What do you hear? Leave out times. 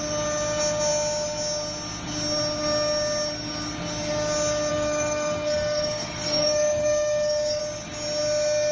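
Big CNC router's 6 kW air-cooled spindle running at a steady high pitch while its bit cuts a stepped stair-stringer outline into a wood-based sheet.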